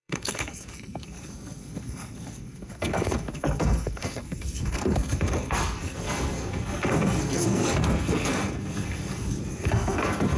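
After a moment of silence, irregular knocks, clicks and rubbing as a hose is handled and fed into the top of a plastic IBC water tote on a pickup bed. The knocks get louder and more frequent partway through.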